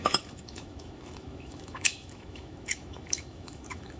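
Close-up chewing of a mouthful of fried chicken wing, with irregular wet mouth clicks, the sharpest just after the start.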